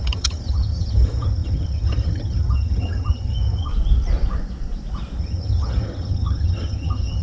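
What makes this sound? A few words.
animal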